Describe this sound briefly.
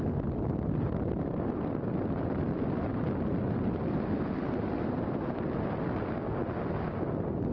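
Loud, steady roar of freefall wind buffeting the camera's microphone during a tandem skydive.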